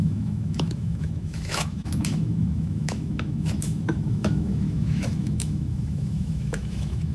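Thick green slime being poked, squeezed and stretched by hand, with scattered small sharp pops and crackles.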